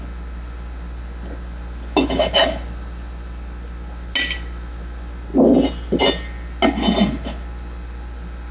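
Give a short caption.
Kitchen prep sounds: scattered clicks, knocks and scrapes of a cleaver, glass bowl and ceramic bowl on a plastic cutting board.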